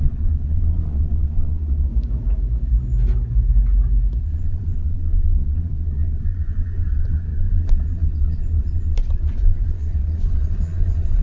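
Steady low rumble of a gondola cabin riding along its haul cable, heard from inside the car, with a couple of sharp clicks about nine and a half seconds in.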